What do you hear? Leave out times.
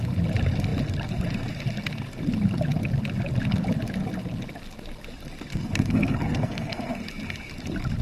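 Scuba regulator exhaust bubbles heard underwater through a GoPro housing.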